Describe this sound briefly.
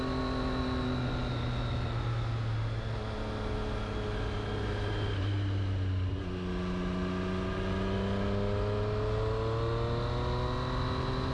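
Triumph Street Triple RS inline three-cylinder engine under way. Its revs climb and fall back several times, with sudden steps in pitch as the throttle closes and gears change.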